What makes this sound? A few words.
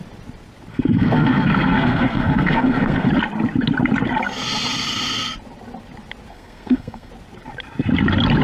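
underwater bubbles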